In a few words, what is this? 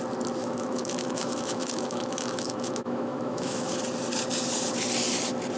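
packaging wrap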